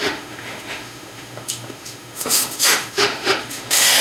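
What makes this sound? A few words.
ice chewing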